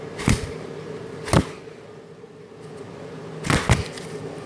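Four sharp knocks right at the microphone from a pet dove perched on the phone: one about half a second in, another about a second later, then a quick pair near the end.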